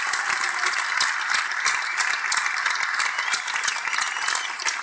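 A large audience applauding, dense clapping that holds at a steady level.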